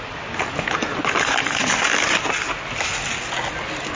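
Paper coffee bag crinkling and rustling as ground coffee is scooped out of it, a flurry of crackly rustles from about half a second to two and a half seconds in, then quieter.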